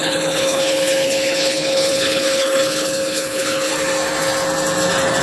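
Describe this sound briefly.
Stick (MMA) welding arc crackling and hissing steadily as a 2.6 mm electrode burns during a long test bead from a small inverter welder, with a steady faint tone underneath.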